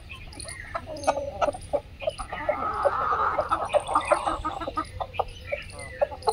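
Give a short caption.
Flock of free-range desi chickens clucking.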